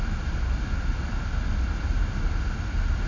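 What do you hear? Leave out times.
FlowRider sheet wave: a thin sheet of pumped water rushing steadily over the ride surface right at the camera, a loud, unbroken rush with a heavy low rumble.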